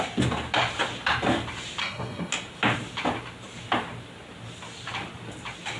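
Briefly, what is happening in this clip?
Irregular light clicks and knocks of plastic as the casing of a Carrier wall-mounted split-type air conditioner indoor unit is handled and wiped with a cloth.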